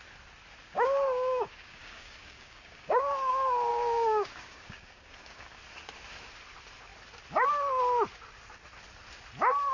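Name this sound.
dog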